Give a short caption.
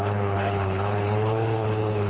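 Powerful two-stroke chainsaw with an extra-long bar ripping lengthwise through a hardwood log along a guide rail, running steadily under full load on a worn chain whose teeth are filed down to their minimum.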